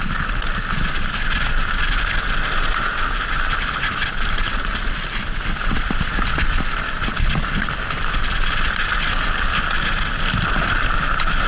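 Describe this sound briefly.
Mountain bike riding fast downhill over a rough trail of stones and dry leaves: a steady rushing noise of tyres rolling over the ground, with a few sharp knocks.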